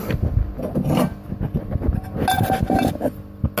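A scattering of light knocks and clinks from objects being handled, with a brief quieter stretch shortly before the end.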